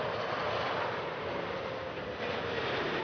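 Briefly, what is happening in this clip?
Jet airliner engines.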